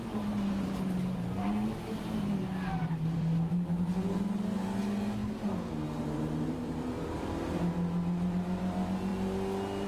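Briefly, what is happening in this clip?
BMW Compact race car's engine heard from inside the stripped cabin, pulling hard at high revs. Its pitch climbs slowly.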